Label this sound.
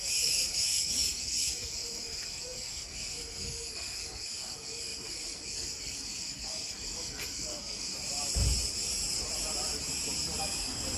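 cicada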